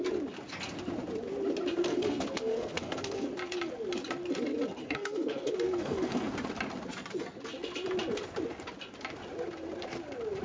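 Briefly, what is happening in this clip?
A flock of Macedonian Donek pigeons cooing continuously, many birds' warbling coos overlapping, with scattered sharp clicks.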